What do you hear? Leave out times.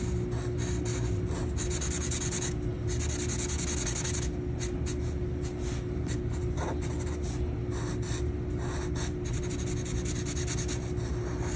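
Sharpie fine-point marker scribbling on paper in runs of quick back-and-forth colouring strokes, over a steady low hum.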